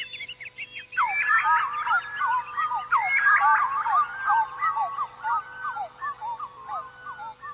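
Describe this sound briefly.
Birds chirping in a rapid, dense run of short calls.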